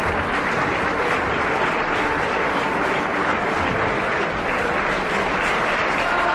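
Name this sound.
audience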